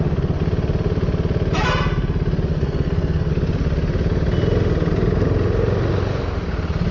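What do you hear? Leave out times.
KTM RC sport bike's single-cylinder engine running steadily at low speed.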